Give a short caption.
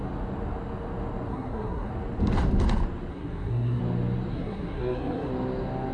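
Road and engine noise inside a car cruising on a highway: a steady hum with tyre rumble.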